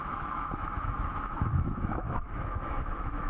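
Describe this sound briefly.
Muffled underwater sound of a swimming pool picked up by a submerged camera: a steady rushing hum of the water with dull thumps now and then from swimmers kicking and splashing.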